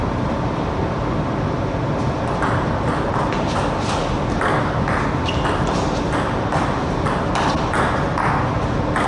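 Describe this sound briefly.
Table tennis rallies.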